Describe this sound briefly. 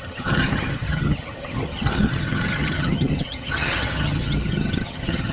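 Leopard and spotted hyenas snarling and growling in a rough, continuous clash over a carcass.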